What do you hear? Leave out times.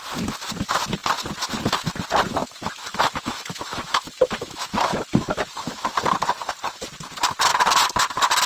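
Scraping of a long straightedge drawn over wet cement plaster, with irregular knocks and clatters of the tool and of footsteps on the scaffold boards.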